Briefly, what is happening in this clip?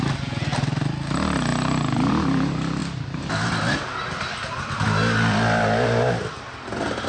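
Off-road enduro motorcycles revving hard as they ride through a wooded trail, one after another. The engine note rises and falls again and again through the throttle changes.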